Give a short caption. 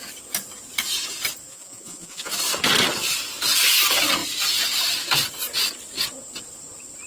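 Irregular sharp knocks and clicks, as of objects being handled and set down.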